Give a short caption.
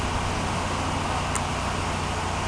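Engine running steadily, a constant hum under a noisy wash.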